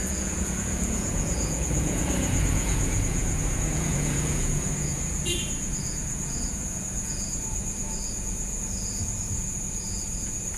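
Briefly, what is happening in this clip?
Crickets chirping.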